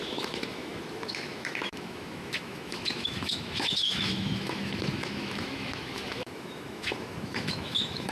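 Tennis rally on an outdoor hard court: sharp pops of rackets striking the ball and the ball bouncing, with the players' footsteps and shoe squeaks between the hits.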